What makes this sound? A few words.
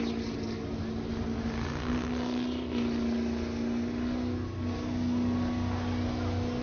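truck engine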